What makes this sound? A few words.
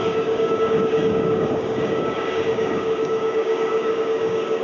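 jet engine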